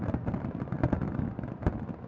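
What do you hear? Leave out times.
Aerial fireworks shells bursting in a dense, continuous barrage of bangs and crackling, many overlapping with no pause.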